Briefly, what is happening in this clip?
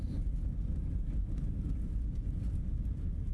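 Cabin noise of an Airbus A320 over the wing, heard through its landing: a steady low rumble of engines and airflow.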